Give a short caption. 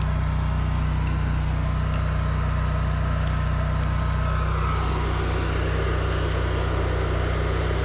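Engine of a high-pressure drain jetter running steadily with a constant low hum.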